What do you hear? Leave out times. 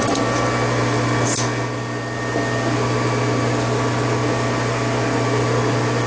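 A steady low electrical hum with several steady overtones, as from machinery left running.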